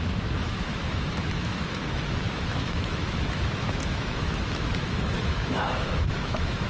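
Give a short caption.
Steady rain falling on the wet leaves and undergrowth of a woodland floor, with a couple of low thumps.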